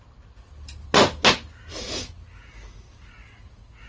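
Two sharp clicks about a third of a second apart, from small parts being handled at a workbench, then a crow cawing several times.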